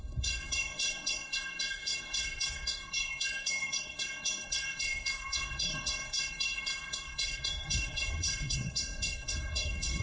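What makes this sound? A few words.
bell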